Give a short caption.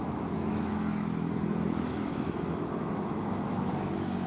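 Steady, loud rumble of road traffic crossing the flyover, mixed with a passenger train running along the rails below, with no single sound standing out.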